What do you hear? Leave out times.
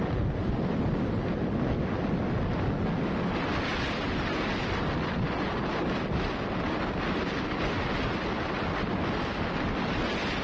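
Steady rush of wind on the microphone of a motorcycle on the move.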